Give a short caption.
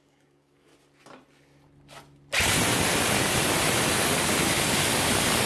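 A few sharp clicks as a larger bit is locked into the SDS chuck.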